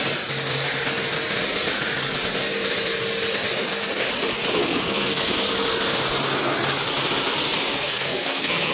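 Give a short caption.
Pressure-washer foam cannon spraying foam in a continuous loud, even hiss, with a steady hum underneath.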